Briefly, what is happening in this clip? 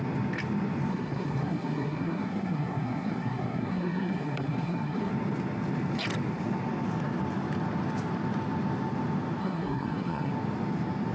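Airliner cabin noise over the wing on final approach: steady engine and airflow noise with a thin steady whine.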